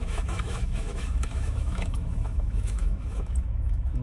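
Steady low rumble of an idling car heard from inside the cabin, with scattered small clicks and rustles from handling food and wrappers.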